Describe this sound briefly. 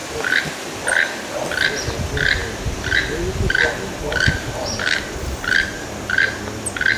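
Keel-billed toucan calling.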